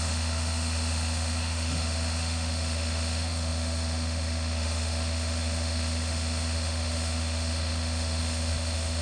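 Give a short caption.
Hitachi 5.5-tonne mini excavator's diesel engine running steadily while its hydraulics work the five-finger grapple and rotator handling a timber pole, with a faint higher whine that shifts now and then.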